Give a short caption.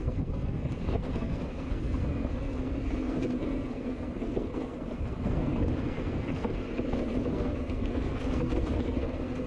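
Mountain bike riding down a dry dirt singletrack: wind buffeting the camera microphone over the steady rumble of knobby tyres rolling on dirt.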